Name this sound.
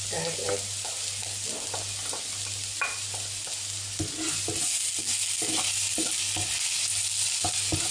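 frying pan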